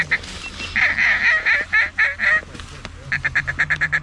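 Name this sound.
duck call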